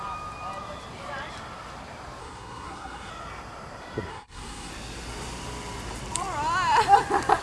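An emergency-vehicle siren holds a long tone that slowly rises and falls. After a sudden break about four seconds in, it switches to a rapid up-and-down yelp that grows louder near the end.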